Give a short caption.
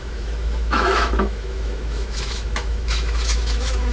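Small plastic rhino figure knocking and scraping against a wooden tabletop as it is handled and set down.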